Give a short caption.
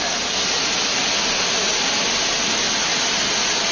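LMS Stanier Class 5 4-6-0 steam locomotive standing still and blowing off steam: a loud, steady hiss that does not change.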